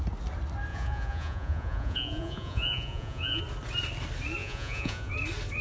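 A bird calling repeatedly, starting about two seconds in: short, even notes at about two a second. Faint scrapes and knocks of trowels and concrete blocks sound underneath.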